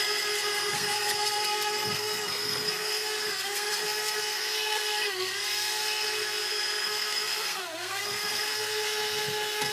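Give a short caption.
A handheld electric power tool's motor whining at a steady high speed.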